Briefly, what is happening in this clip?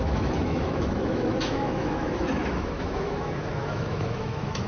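Schindler hydraulic elevator's sliding doors standing open as the car is entered, over a steady low hum.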